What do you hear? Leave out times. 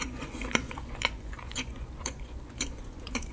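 Close-miked chewing of a chocolate-glazed mini sponge cake, with many small, sharp wet mouth clicks and smacks throughout.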